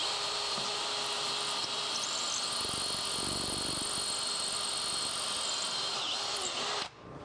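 Makita 18V cordless drill running steadily with a long bit, boring a pilot hole through the door jamb into the wall stud for a 3-inch screw. The whine holds even, then stops about six and a half seconds in.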